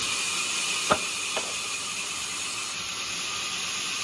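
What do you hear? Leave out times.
Large vertical band saw running steadily while ripping a thick wooden slab lengthwise.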